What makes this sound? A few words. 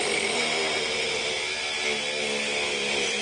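angle grinder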